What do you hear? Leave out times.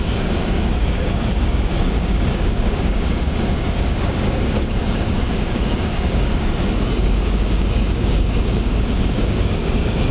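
Steady cockpit noise of a KC-135 Stratotanker in flight: engine and airflow noise, heaviest in the low end and unbroken throughout.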